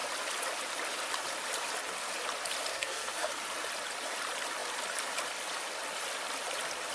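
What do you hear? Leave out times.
Shallow forest stream babbling over rocks and pebbles, a steady rush of running water.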